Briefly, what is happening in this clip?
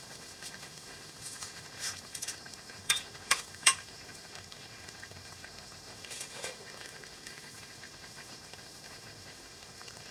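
Fish and bean curry simmering in an aluminium karai over a wood fire: steady bubbling with a hiss.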